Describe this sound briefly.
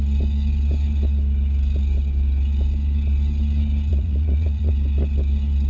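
Kawasaki stand-up jet ski's engine running steadily at speed, a loud low drone with water slapping against the hull.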